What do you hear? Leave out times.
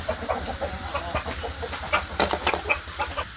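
Poultry calling in short, repeated calls that come in clusters, over a steady low hum.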